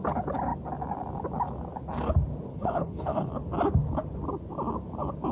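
Guinea pigs chutting as they walk: a steady run of short, soft 'pu-pu-pu' notes, several a second, the contented call of guinea pigs in a good mood while exploring. Two soft low thumps, about two and three and a half seconds in.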